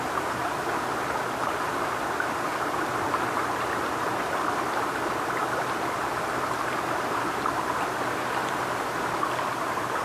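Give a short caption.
Steady rush of flowing river water.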